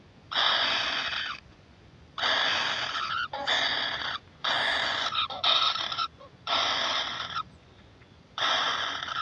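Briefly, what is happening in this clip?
Kingfisher nestlings giving begging calls.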